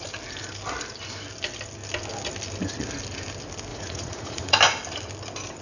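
Butter, garlic and herbs sizzling steadily in a hot ridged grill pan, with a few light clicks and one short, louder clatter about four and a half seconds in.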